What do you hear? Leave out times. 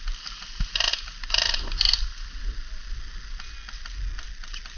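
Airsoft guns firing in rapid bursts.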